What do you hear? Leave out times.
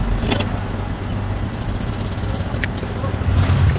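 Steady low electrical hum of workbench equipment.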